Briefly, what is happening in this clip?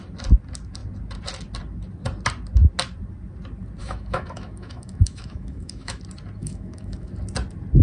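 Scattered small metallic clicks and taps as a brass Lockwood padlock is taken apart: tiny brass lock pins and springs handled in a parts tray and a slim tool working in the lock cylinder.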